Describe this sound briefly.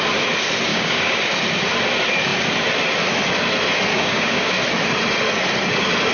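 Loaded coal hopper wagons of a long freight train rolling past: steel wheels running on the rails in a steady, even rumble and rattle, with a thin high wheel squeal held throughout.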